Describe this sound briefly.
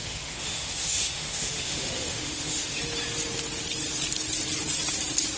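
Steady outdoor background hiss with a faint, even low hum and a few light ticks; no animal calls stand out.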